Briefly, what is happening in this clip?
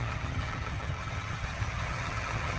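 Heavy diesel truck engine idling, a steady low rumble.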